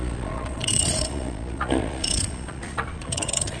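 Ratchet wrench clicking in three short bursts about a second apart, as it is worked on the engine.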